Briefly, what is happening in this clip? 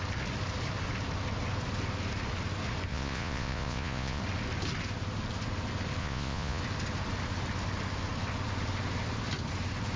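International 1256 tractor's six-cylinder diesel running steadily under load, pulling an International stalk chopper whose flails chop standing corn stalks. A low, even engine drone sits under a steady rushing, chattering noise from the chopper.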